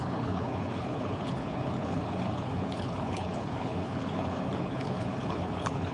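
Steady dining-room background din with a low hum, and a few light clicks of a metal fork and spoon against a ceramic pasta bowl.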